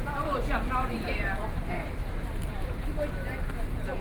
walking in the Station, Binaural recordings, Zoom H4n + Soundman OKM II
Zhongshan District, Taipei City, Taiwan, 6 February